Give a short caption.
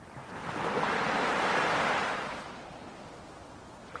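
Ocean surf: waves wash in and draw back.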